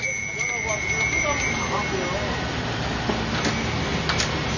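Indistinct background voices over a steady low hum, with a few sharp clicks and a thin steady high tone that fades out about halfway through.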